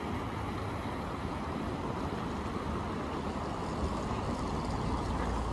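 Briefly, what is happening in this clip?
City street noise heard while walking.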